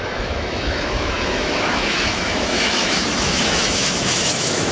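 Twin-engine widebody jet airliner on low final approach with its landing gear down, its engines getting steadily louder as it passes overhead.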